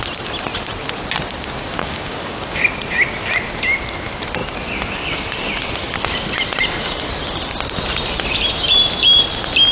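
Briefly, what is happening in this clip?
Apple fritters sizzling and crackling as they fry in a pot over a wood fire.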